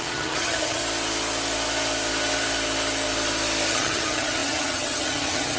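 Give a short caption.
Wood-Mizer LT15 portable band sawmill running, its gas engine held at a steady speed while the band blade saws through a cedar cant.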